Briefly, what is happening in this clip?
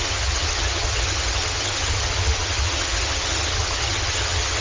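Loud, steady static hiss, even and unbroken, with a low hum beneath it.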